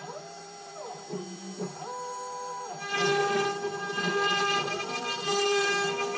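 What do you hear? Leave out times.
CNC router spindle running with a conical engraving bit cutting into wood, a steady whine over the cutting noise.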